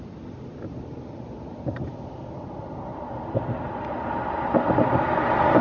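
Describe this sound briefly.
Twin-engine jet airliner on final approach with its landing gear down: a low rumble and the engines' whine grow steadily louder as it nears.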